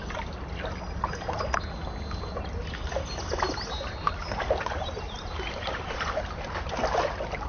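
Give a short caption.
Water trickling and lapping in a swimming pool, a steady wash full of small splashes, with a bird chirping briefly a few times.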